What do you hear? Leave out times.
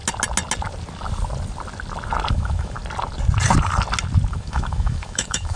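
A metal ladle stirring a pot of stewing abgoosht over a wood fire, with one ringing clink against the pot and two runs of rapid clicking scrapes.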